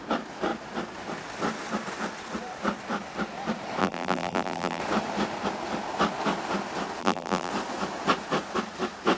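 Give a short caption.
BR Standard Class 4 2-6-4T steam tank locomotive working a train, its exhaust beating in a steady, even rhythm that grows louder as it approaches and passes.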